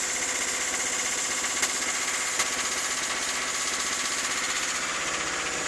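Lister diesel generator engine running steadily just after starting, loud, with a fast, even beat of its firing strokes. Two faint clicks come about one and a half and two and a half seconds in.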